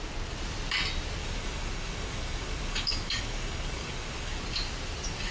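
A few faint, sharp metallic clicks of a wheel wrench working the wheel bolts on a car's wheel. There is one about a second in, two in quick succession around three seconds, and a couple more near the end, over near silence.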